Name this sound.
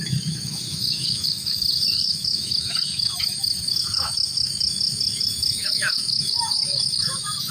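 insect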